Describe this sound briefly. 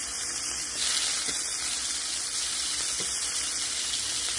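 Raw quail legs sizzling as they are laid one by one into a hot stainless steel skillet, a steady frying hiss.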